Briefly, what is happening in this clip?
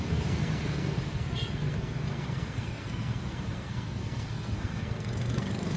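Street traffic.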